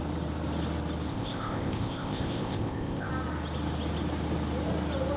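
Outdoor ambience: a steady haze of insect sound with scattered faint high chirps, and short faint calls about one and three seconds in.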